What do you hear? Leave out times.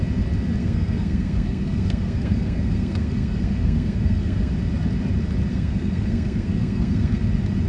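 Steady low rumble of a Boeing 777 airliner in flight, heard inside the passenger cabin during the descent to land: engine and airflow noise, with a faint steady high whine above it.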